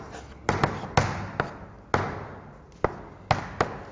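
Chalk writing on a blackboard: about nine sharp taps at uneven intervals, several followed by a short scratch of the stroke.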